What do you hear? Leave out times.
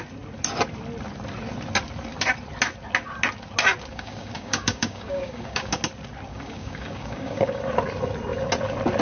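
A metal spatula stirring chunks of pork and potato in a wet sauce in an aluminium pan, scraping and knocking against the pan many times over most of the stretch.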